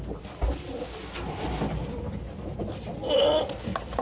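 Domestic pigeons cooing faintly in a small loft, with a short louder call a little over three seconds in.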